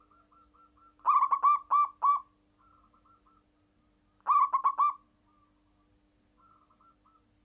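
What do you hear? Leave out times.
Zebra dove (perkutut) cooing: three loud runs of four or five quick, clipped coos, with fainter runs of coos in between. A faint steady hum lies underneath.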